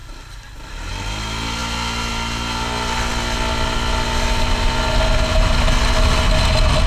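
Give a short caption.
Honda ADV 150 scooter's single-cylinder engine, fitted with an RS8 CVT set and straight 15 g rollers, under a hard acceleration run.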